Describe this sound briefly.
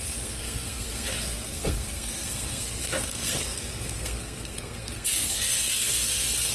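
Tri-tip sizzling on the hot grate of a charcoal kettle grill, with a couple of sharp clicks of metal tongs on the grate as the meat is lifted and turned.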